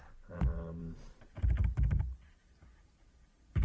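Keys pressed on a computer keyboard, a quick run of several thudding keystrokes about midway and another near the end, typing and deleting text. A brief hummed voice sound comes about half a second in.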